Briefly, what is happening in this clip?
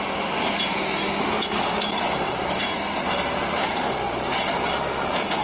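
Sonalika tractor's diesel engine running as it drives at speed across dry stubble, over a steady noise with many scattered sharp clicks and knocks.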